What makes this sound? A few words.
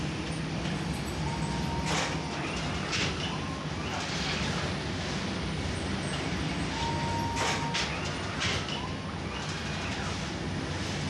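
bakery oven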